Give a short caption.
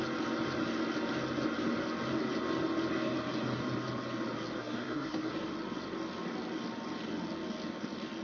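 Erweka RS 100 R 100-litre jacketed mixing tank running, its agitator turning in the empty vessel: a steady mechanical hum with several constant tones.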